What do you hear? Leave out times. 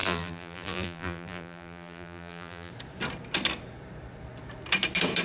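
Plastic clicks and clacks of an HP Designjet T790's printhead carriage being handled: the carriage's latch cover is unlocked and a printhead is pulled out by its blue handle.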